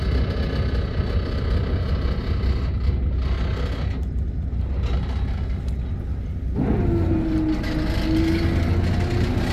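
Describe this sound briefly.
Fishing boat's engine running steadily, a low rumble.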